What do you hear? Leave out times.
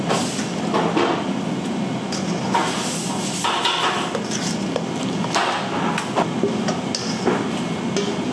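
Bakery kitchen work: repeated knocks and taps of tools on a work surface over a steady machine hum.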